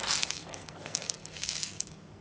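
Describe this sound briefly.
Small cardboard box handled and turned in the hand: fingers rubbing and scraping on the cardboard in about five short rustling bursts.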